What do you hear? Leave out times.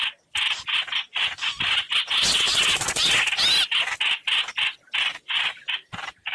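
Red-whiskered bulbuls giving fighting calls: a loud, dense, rapid chatter of harsh notes, with a few louder, shriller bursts.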